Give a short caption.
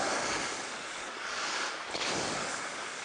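Gusts of rushing noise.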